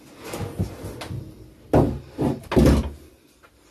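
Handling noises in a small room: soft rustling, then three quick bumps about two to three seconds in, the last the loudest, like a door or cupboard knocking.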